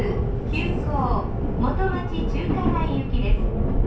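Recorded onboard train announcement in a woman's voice, over the steady low rumble of the moving commuter train.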